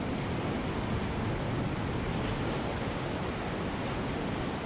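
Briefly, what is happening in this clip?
Stormy open sea in high wind: heavy waves and wind blending into a dense, steady rush of surf noise with no distinct breaks or crashes.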